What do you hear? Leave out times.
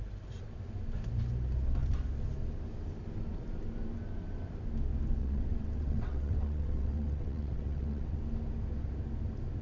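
Steady low engine and road rumble of a Honda Odyssey (RB3) being driven.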